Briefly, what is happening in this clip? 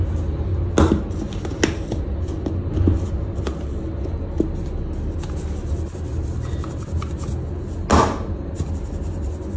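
Scattered sharp clicks and knocks of small objects being handled, about six in all.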